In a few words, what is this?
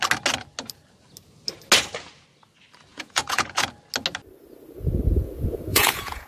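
rifle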